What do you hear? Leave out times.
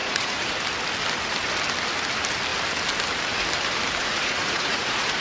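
Steady rain falling: an even, unchanging hiss with scattered small drop ticks.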